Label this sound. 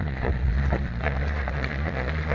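wind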